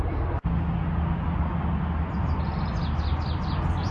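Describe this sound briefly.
Outdoor field ambience.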